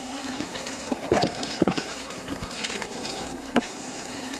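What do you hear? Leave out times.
Aerosol can of stain polyurethane shaken with a quick rattle.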